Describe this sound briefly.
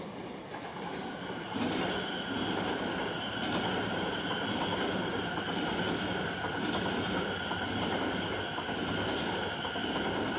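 Electric trains passing close by in turn.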